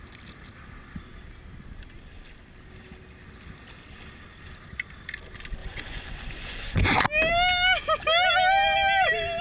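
Wind and choppy water, then about three quarters of the way in a sudden loud splash as a striped bass is gaffed at the side of the boat. A man follows it with long, high, wavering yells that run to the end.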